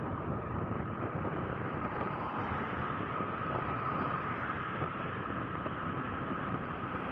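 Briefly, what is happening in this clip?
Wind rushing over the microphone of a moving Honda scooter, mixed with the scooter's engine and tyre noise at a steady cruising speed, with a steady whine on top.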